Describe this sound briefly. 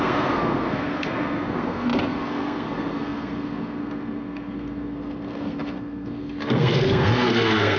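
Honda NSR250R MC18's two-stroke V-twin idling.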